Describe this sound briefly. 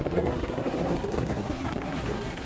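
Strong gusty wind buffeting the camera's microphone while cycling, a steady rushing that rises and falls a little.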